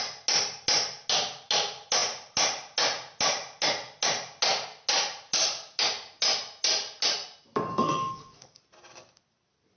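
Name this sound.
hammer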